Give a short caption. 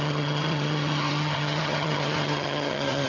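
Pro stock semi truck's Caterpillar diesel engine running at full power, pulling a weight-transfer sled.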